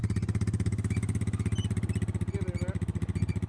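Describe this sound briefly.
ATV (four-wheeler) engine running steadily under a light load, towing a small trailer, its note and level shifting a little a few times.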